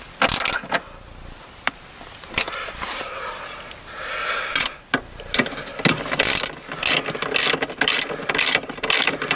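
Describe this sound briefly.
Ratchet wrench clicking as the seat-bracket bolts are tightened.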